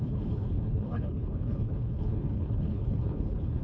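Steady low rumble of a car on the move, heard from inside the cabin, with a single short spoken word about a second in.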